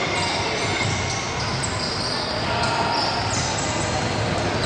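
Basketball game on an indoor wooden court: many short, high sneaker squeaks on the floor over the steady, echoing noise of the hall.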